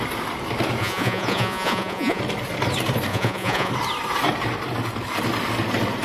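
Hard plastic wheels of a child's ride-on tricycle and a second ride-on toy towed behind it, rolling and rattling over brick paving stones.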